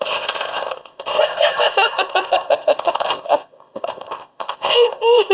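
A child laughing: a breathy burst, then a quick run of high-pitched giggles, about four or five a second.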